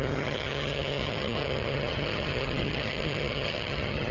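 A vehicle engine runs steadily under wind buffeting the microphone, with two dull thumps, one before and one near the end.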